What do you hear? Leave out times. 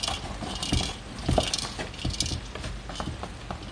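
Hamsters scurrying about in wood-shaving bedding in a plastic enclosure.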